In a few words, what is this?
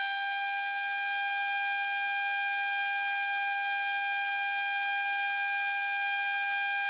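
siren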